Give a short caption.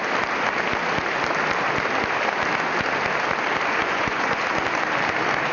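A concert audience applauding steadily.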